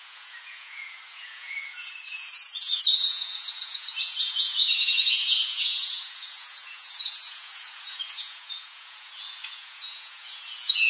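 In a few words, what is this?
birds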